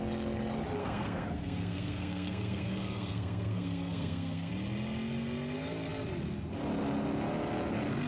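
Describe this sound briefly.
Mega truck engines revving hard through deep mud, the engine note climbing and dropping several times as the throttle is worked.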